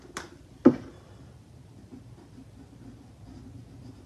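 Pens handled on a wooden desk: a small click, then a sharp knock about a second in. After that comes the faint scratching of a marker drawing on paper.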